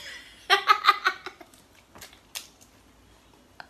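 A woman laughing: a loud burst of giggling about half a second in, then quieter breathy laughter with a few faint clicks.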